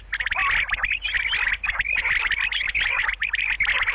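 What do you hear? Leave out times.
Common quail calling over and over in fast, dense runs of harsh notes with hardly a break, over a faint steady low hum.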